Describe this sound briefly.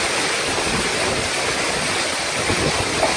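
Steady rushing noise of cyclone wind and heavy rain with rough sea, broken several times by a brief dead-silent gap where clips are cut together.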